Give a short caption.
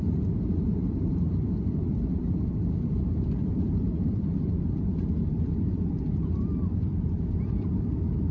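Cabin noise of a Boeing 737 MAX 9 at takeoff: its CFM LEAP-1B engines at takeoff thrust with the rumble of the takeoff roll and climb-out, a loud, steady low roar.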